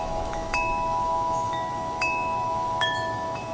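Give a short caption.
Wind chimes ringing throughout: many light, scattered struck notes high up, over several long ringing lower tones, with a low wind rumble underneath.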